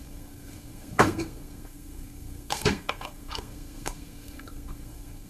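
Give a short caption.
Eating yogurt from a plastic cup with a metal spoon: the spoon scrapes and taps inside the cup, along with mouth and chewing sounds.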